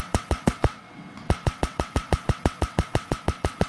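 Tattoo-removal laser handpiece firing rapid pulses onto tattooed skin: a steady train of sharp snapping clicks, about eight a second, with a brief pause about a second in.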